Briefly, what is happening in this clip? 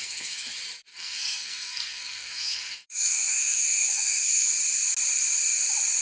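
Steady high-pitched insect drone, with scattered light clicks and taps in the first part.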